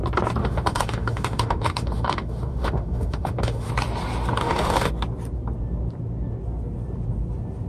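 Spoons clicking and scraping against cups while flour is scooped: a run of quick light taps, then a brief scraping rustle about three and a half to four and a half seconds in, followed by a few scattered clicks.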